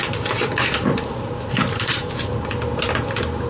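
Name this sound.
pouring liquid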